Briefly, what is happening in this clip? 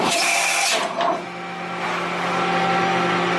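Mori Seiki NH4000 DCG horizontal machining center running, a steady mechanical hum and whine.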